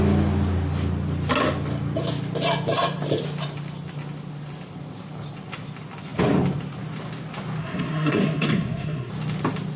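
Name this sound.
ladle and pan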